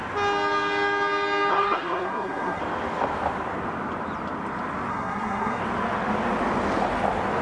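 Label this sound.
train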